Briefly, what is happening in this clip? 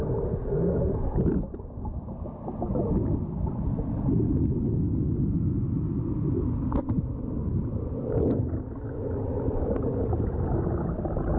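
Muffled underwater sound picked up by a camera below the surface: a steady low rumble of moving water with gurgles and scattered sharp clicks.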